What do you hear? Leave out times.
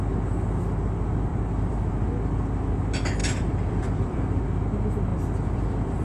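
Excursion boat's engine running steadily, a constant low hum, with a few faint clicks here and there.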